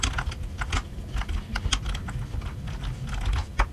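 Typing on a computer keyboard: a quick, irregular run of key clicks, with a louder single click near the end.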